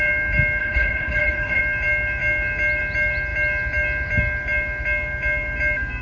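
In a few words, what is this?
crossing bell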